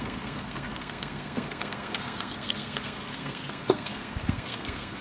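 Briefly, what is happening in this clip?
Light thunderstorm rain by open water.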